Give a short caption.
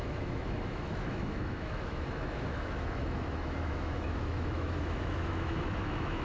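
Motorcycle riding at a steady road speed: a low engine hum under continuous wind and road noise on a camera mounted on the bike.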